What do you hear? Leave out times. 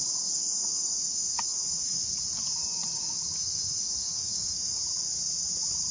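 Steady, loud, high-pitched insect chorus that keeps up without a break.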